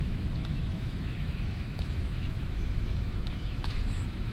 空軍廿二村, 新竹市北區 - Dog and the fighter
Dog sounds, Birds sound, The fighter took off, Playing baseball, Here was the home area of soldiers from China, Binaural recordings, Sony PCM D100+ Soundman OKM II
Hsinchu City, Taiwan, 15 September 2017, 14:46